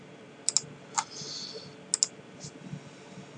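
A handful of sharp, light clicks from working a computer, two of them coming in quick pairs, with a short soft hiss in the middle.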